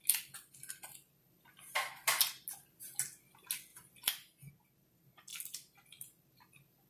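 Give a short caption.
Close-miked chewing of a mouthful of burger.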